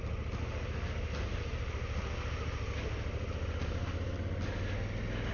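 Adventure motorcycle's engine running steadily at low trail speed, with tyres rolling through puddles and mud.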